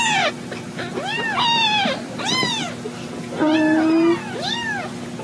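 Three-week-old kittens mewing: about six short, high-pitched cries, each rising and then falling in pitch.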